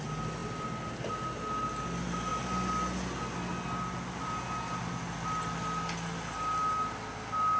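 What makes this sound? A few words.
reversing alarm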